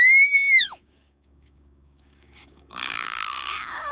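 A child's high-pitched shriek, rising then falling, lasting under a second. After a gap of silence, a rough, raspy growl-like voice starts about three seconds in.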